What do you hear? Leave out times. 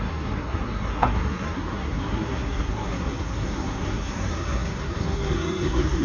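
City buses driving on a wet, slushy street.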